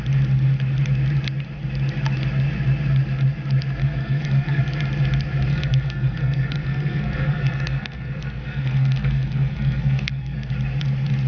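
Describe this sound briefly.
HÉV suburban electric train running along the track, heard from inside the driver's cab: a loud steady low hum with fainter higher whining tones, and many short clicks and rattles throughout.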